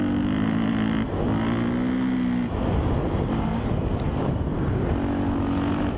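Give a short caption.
KTM dirt bike engine running under load while riding, its revs climbing in rising sweeps through the gears several times and falling back between them.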